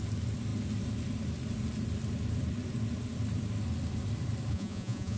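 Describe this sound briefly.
Steady stovetop cooking noise as whole squid and sausages cook on a grill pan over high heat: a constant low hum with an even hiss over it.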